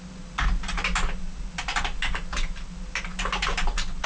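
Amiga 1200 keyboard being typed on: an irregular run of quick key clicks, with a harder keystroke near the end.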